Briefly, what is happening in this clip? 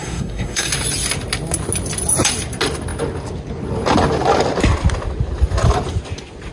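Zed Wild Dome EX tent fabric rustling and crinkling as it is spread out, with sharp clacks of tent-pole sections knocking together and against a wooden deck.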